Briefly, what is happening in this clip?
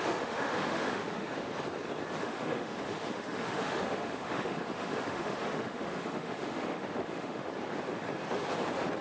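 Wind buffeting the microphone over water rushing along the hull of a sailing yacht under way.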